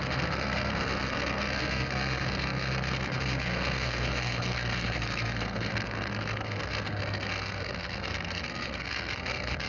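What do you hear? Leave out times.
Motorbike riding along a paved street.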